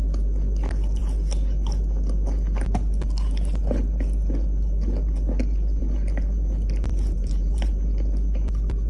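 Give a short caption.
Biting and chewing of soaked soft chalk: many small, irregular crunches and crumbly clicks, over a steady low hum.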